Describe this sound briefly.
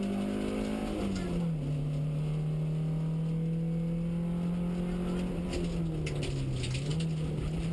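1400cc Mark 2 Vauxhall Astra's four-cylinder engine running hard, heard from inside the cabin.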